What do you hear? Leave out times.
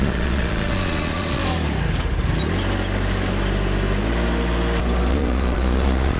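Engine of a compact loader running steadily under the operator, heard from the seat while driving.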